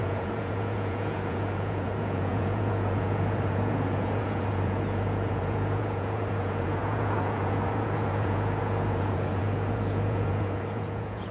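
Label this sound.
diesel locomotive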